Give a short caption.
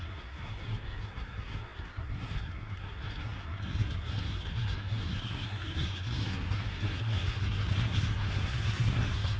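Wind rushing over a helmet-mounted camera on a Honda Dazzler motorcycle at highway speed, with the low drone of the bike's engine underneath.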